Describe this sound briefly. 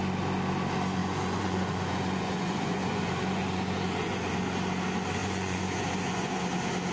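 Fiat 640 diesel tractor running steadily under load, driving a wheat thresher as bundles of wheat are fed into it; engine and threshing drum make one constant, even machine noise.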